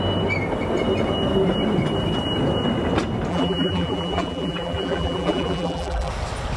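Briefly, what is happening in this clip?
Narrow-gauge locomotives running light and passing close by: a steady diesel engine drone under thin, high-pitched steel wheel squeal from the track.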